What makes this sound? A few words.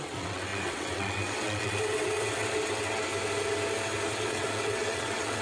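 blender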